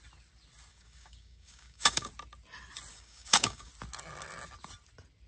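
Two sharp chops of a long-handled digging spade biting into the base of a bamboo clump to cut out a wild bamboo shoot, about a second and a half apart, followed by a lighter knock.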